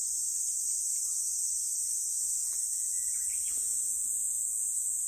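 Steady, high-pitched chorus of insects droning without a break, with a few faint brief chirps or rustles about halfway through.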